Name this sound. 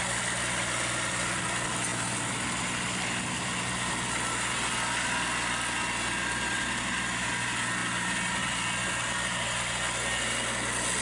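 tractor engine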